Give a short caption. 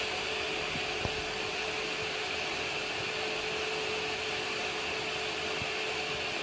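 Anycubic Kobra Max 3D printer running mid-print.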